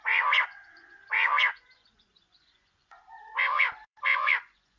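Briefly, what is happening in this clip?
Rain quail calling.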